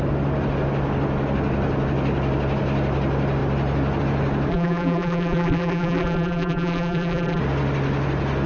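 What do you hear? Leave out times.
The engine-driven Frick sawmill running steadily, with a strong, even engine hum and no pauses or changes in pitch.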